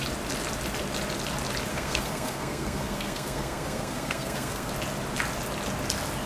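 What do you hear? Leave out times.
Silicone spatula stirring and mashing a wet tofu and vegetable mixture with flour in a stainless steel bowl: a steady run of small wet clicks and squelches.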